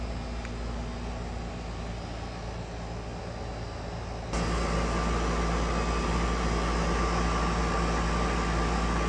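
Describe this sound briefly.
Outdoor air-conditioner condenser unit running with a steady mechanical hum.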